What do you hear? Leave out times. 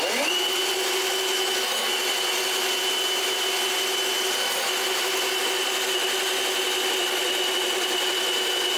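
Milwaukee sectional drain machine running, spinning 5/8-inch cable down a floor drain, with a steady high whine over the motor's hum.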